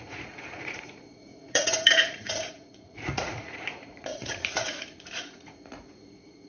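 Metal spoon scooping chickpeas from a plastic bowl and tipping them into a clear plastic jar: scraping against the bowl and the chickpeas rattling into the jar, in about four scoops, the loudest a little over one and a half seconds in, then a few light clicks.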